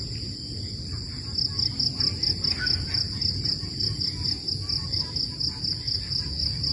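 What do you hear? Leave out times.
Night insects trilling.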